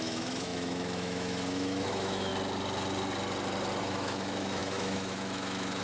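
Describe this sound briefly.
Honda HR194 push lawn mower's four-stroke engine running.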